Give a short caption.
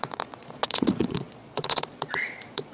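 Small pet bird making short soft chirps while sharp clicks and taps come from its beak and claws on the phone and shirt.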